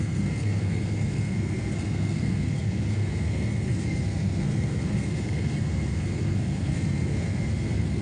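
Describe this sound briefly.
Jet airliner cabin noise during the landing approach.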